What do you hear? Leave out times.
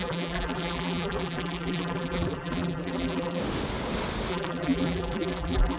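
Storm wind of about 35 knots buffeting the microphone over the steady rush of breaking waves around a sailing catamaran at sea, with a couple of brief louder surges.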